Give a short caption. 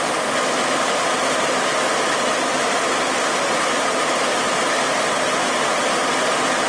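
Fire engine's diesel engine running steadily at one unchanging pitch, a constant hum over a hiss.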